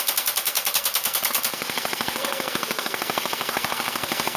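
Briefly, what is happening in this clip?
M4/M16-type AR rifle firing on full auto: a few separate shots.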